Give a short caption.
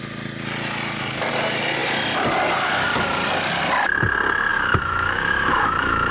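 Small gasoline engine of a hydraulic rescue-tool power unit running steadily, with a few sharp metal clanks.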